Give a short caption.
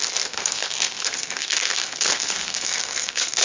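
Clear plastic bags crinkling without a break as books are handled and pulled out of their wrapping.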